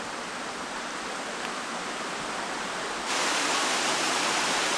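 Creek water rushing over bedrock and down a cascading waterfall, a steady hiss that gets suddenly louder about three seconds in.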